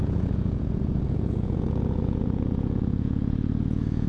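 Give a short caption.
Harley-Davidson Road King's V-twin engine running under way, heard from the rider's seat.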